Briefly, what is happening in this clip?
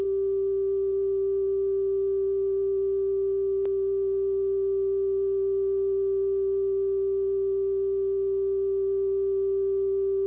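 Steady line-up test tone, a single mid-pitched sine tone played over colour bars as the reference level for the tape's audio.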